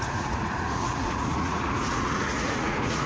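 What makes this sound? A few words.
road traffic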